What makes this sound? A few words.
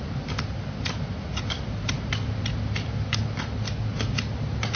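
taps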